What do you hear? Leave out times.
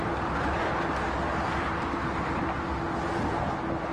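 Car traffic passing close by on a bridge roadway.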